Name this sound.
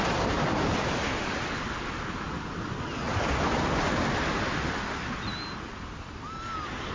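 ocean waves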